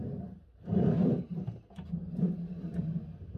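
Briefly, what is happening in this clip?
Small hand pressure roller rolled back and forth over a cork sheet on a wooden baseboard, pressing it into contact adhesive.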